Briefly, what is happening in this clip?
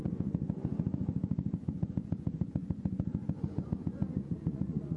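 Motorcycle engine running at idle with a rapid, even pulsing beat.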